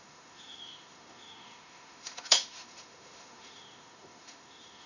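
A single sharp plastic click about halfway through, with a couple of lighter ticks just before it, as the RC radio transmitter is handled. Behind it, a quiet background with a steady high whine and a few faint short chirps.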